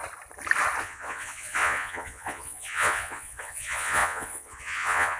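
Magur (walking catfish) crowded in shallow muddy water, thrashing and splashing; the splashing swells and fades about once a second.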